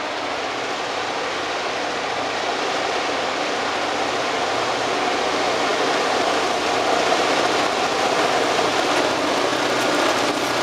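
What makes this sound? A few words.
freight train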